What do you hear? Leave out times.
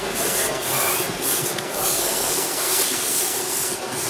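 SINAJET vertical inkjet cutter plotter running, its servo-driven carriage travelling along the rail over the paper. A steady hum runs throughout under a dense, irregular patter of short ticks from the moving head.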